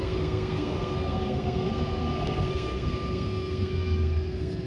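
Rubber-tyred MP89 CC metro train heard from inside the car, slowing along a station platform: a steady rumble of the tyres and running gear under a whine from the traction equipment, with tones sliding down in pitch as it brakes. A higher whine stops about four seconds in, and thin high tones come in near the end.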